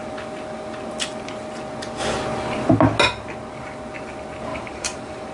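A ceramic rice bowl is set down on a wooden table about two and a half seconds in: a quick cluster of clunks with a brief ring. A few light clicks of chopsticks against the dishes come before and after, over a faint steady hum.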